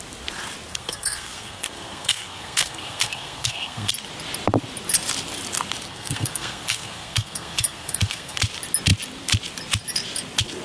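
Stone roller striking garlic cloves on a flat stone grinding slab: sharp stone-on-stone knocks about twice a second as the cloves are crushed. Near the end it turns into a rough grinding scrape as the roller is rolled over the crushed garlic.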